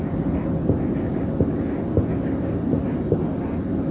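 Marker pen writing on a whiteboard, faint, with a few light taps of the tip against the board as a word is written.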